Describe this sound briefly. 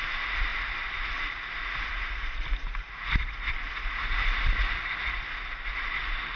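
Mountain bike riding fast down a gravel and dirt trail: wind buffeting the microphone, with the steady crunch and rattle of tyres over loose stones and occasional knocks as the bike hits rocks.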